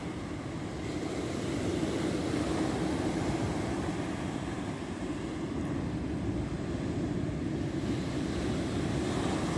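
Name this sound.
surf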